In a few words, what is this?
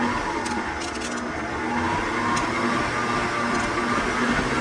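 stand mixer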